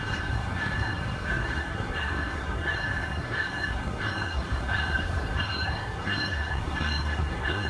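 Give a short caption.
A train approaching from a distance.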